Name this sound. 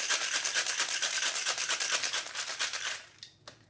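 cocktail shaker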